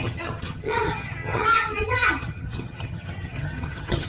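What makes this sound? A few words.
children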